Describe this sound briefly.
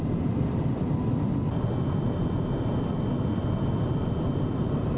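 Steady cabin noise inside a Cessna Citation Mustang business jet: an even rushing of airflow and engine noise from its twin turbofans.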